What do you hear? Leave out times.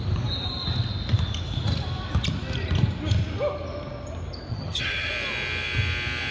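A basketball bouncing and dribbling on a hardwood gym floor during play, with players' voices echoing in the large hall.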